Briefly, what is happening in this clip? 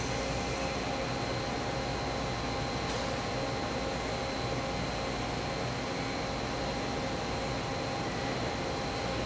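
Eimeldingen 40-inch vertical CNC rotary table turning under power: a steady machine hum with several steady whining tones.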